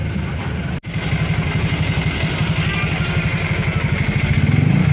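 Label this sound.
motorcycle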